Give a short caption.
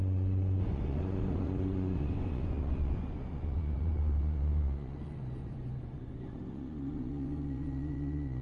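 Honda Blackbird motorcycle's inline-four engine running under way, with road and wind rumble.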